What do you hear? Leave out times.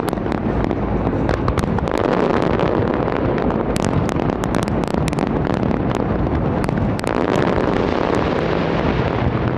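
Large fireworks display: many shells bursting in quick succession, sharp bangs and crackling over a constant rumble.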